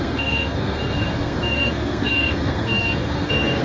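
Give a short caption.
Truck's reversing alarm beeping.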